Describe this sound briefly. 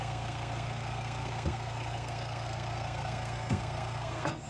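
Crawler loader's engine idling steadily, with a handful of sharp metal clanks as steel fork tines are handled and fitted onto its bucket.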